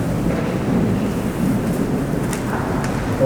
tondatei.de: freiburg, münster - freiburg, münster